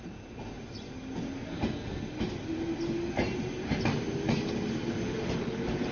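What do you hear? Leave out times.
JR 121 series four-car electric train pulling away: a whine that rises slowly in pitch as it gathers speed, with wheels clicking over rail joints.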